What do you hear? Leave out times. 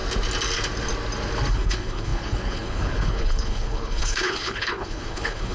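Steady low rumble of a fishing boat's engine and deck machinery, with sharp metal clanks and rattles breaking through several times.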